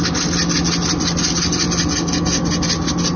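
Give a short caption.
Crushed red pepper flakes shaken out of a spice shaker.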